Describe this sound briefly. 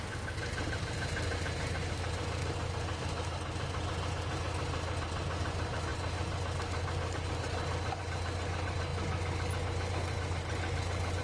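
Lycoming O-320 four-cylinder engine of a Zenair CH-300 running steadily at low taxi power, heard from inside the cockpit, its two-blade metal propeller turning.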